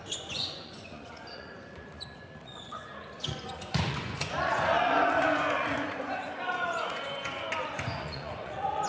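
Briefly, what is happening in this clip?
Volleyball rally on a hardwood gym court: sharp smacks of the ball being hit and landing, with players shouting and calling to each other in the echoing hall.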